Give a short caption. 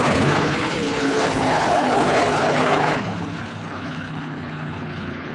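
Drag-racing car engine running hard.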